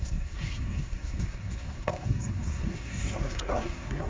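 Low, steady rumble of wind and water around a small open boat at sea, with a single short click about two seconds in and a faint voice near the end.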